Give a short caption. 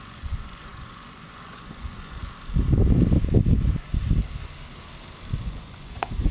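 Siberian husky chewing and gnawing raw meat close to the microphone, in three loud, uneven spells.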